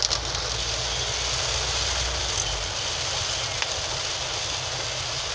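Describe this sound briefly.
Heavy rain pattering on a car's windshield and roof, heard from inside the moving car over its engine and road noise.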